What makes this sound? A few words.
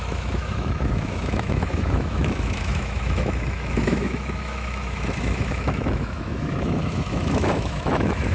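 tractor engine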